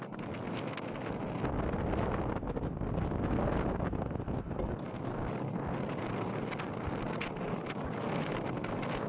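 Wind buffeting the microphone from a moving car, over steady tyre and road noise.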